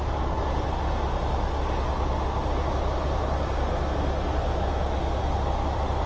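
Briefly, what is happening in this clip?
Helicopter in flight heard from inside the cabin: a loud, steady drone of rotor and engine, heaviest at the low end.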